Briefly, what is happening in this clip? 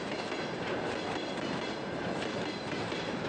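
Freight train of tank wagons rolling past at close range, its wheels clacking over the rail joints in a steady, repeating rhythm over a continuous rumble.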